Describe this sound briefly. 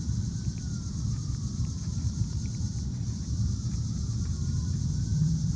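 Evening insect chorus, a steady high chirring of crickets, over a low drone of distant traffic that swells now and then.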